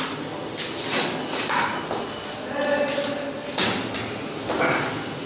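A few sharp knocks or thuds, spaced unevenly, with a short voice-like sound about three seconds in.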